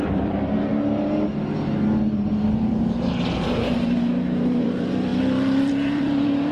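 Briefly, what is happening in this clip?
Race sedan engines at full throttle on track, several cars at once, their pitch climbing and dropping sharply again and again through gear changes and off-throttle moments.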